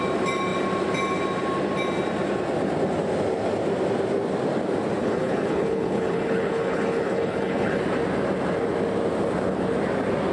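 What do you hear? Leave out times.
EMD SW9 switcher locomotive running and rolling along the track, its diesel engine giving a steady, loud rumble.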